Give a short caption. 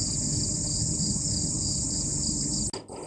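Insects chirring steadily in a constant high-pitched chorus.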